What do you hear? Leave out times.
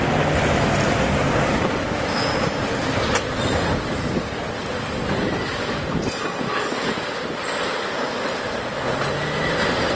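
Freight train wagons rolling past on steel rails, with a steady rumble, repeated clicks over rail joints and brief, thin wheel squeals.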